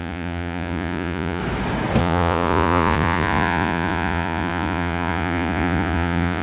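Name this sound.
fire truck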